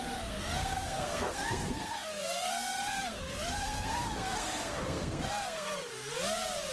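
Racing quadcopter's brushless motors and propellers whining, the pitch swinging up and down over and over with throttle as it weaves through the course, over low wind rumble on the onboard camera's microphone.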